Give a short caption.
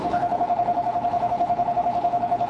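Strong air conditioning and electrical equipment humming steadily inside a stationary Izuhakone Railway 1300 series electric train car.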